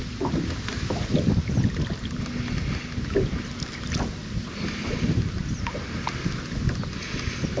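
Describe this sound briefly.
Water sloshing and splashing at the side of a boat as a bass is let go, with irregular small knocks and clicks from handling on the boat and faint wind on the microphone.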